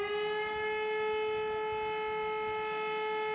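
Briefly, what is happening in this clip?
Civil defence siren winding down.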